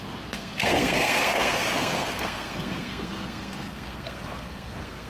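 A loud splash about half a second in as a dog lands in the pool water, dying away over a second or so. Steady wind rumble on the microphone underneath.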